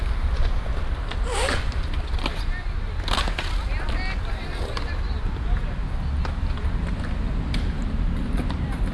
Poznan, downtown, Marcinkowski's Park - skatepark
(binaural) skate park, a bunch of teenagers riding their skateboards, doing tricks on the ramps and rails, hanging out. (luhd PM-01/sony d50)
Poznań, Poland, September 2015